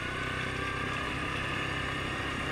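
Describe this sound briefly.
Suzuki King Quad 750 ATV engine running steadily while riding along.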